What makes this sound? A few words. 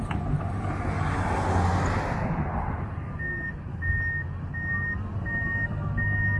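construction vehicle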